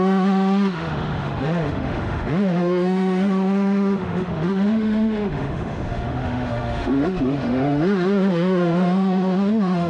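125cc two-stroke motocross bike engine at racing revs, pitch climbing hard and then dropping off again and again as the throttle is rolled on and off through the gears and corners.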